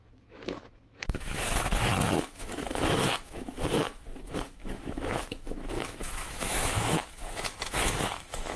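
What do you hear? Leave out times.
Close-up biting and chewing of soft, powdery ice and freezer frost: crisp, crumbly crunching.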